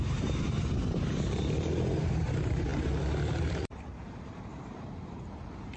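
Loud low outdoor rumble, uneven and without any clear tone, that cuts off suddenly about three and a half seconds in, leaving a quieter steady outdoor background.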